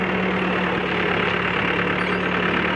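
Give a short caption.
Komatsu WB140-2N backhoe loader's diesel engine running as the machine drives, its engine speed dropping and picking up again several times.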